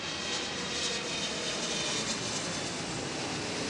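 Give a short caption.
Twin jet engines of a Boeing 777-300 on final approach, passing low overhead.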